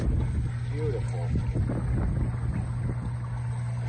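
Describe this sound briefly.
Steady low hum of a water pump running, with water from a return jet churning and splashing at the surface.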